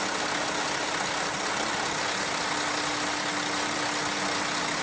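2006 Mack CT713 Granite's 427 hp diesel engine idling steadily, heard close up in the open engine bay, with a steady hum running through it.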